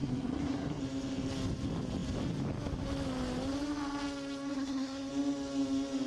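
Armattan Tilt FPV quadcopter's brushless motors and propellers whining steadily, heard from on board. Near the middle the whine turns rough and noisy and its pitch dips briefly, then it climbs back to a steady whine.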